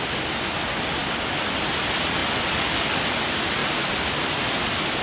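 Steady rushing noise with no distinct calls or knocks, slowly growing a little louder.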